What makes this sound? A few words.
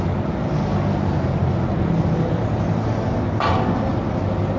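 snooker ball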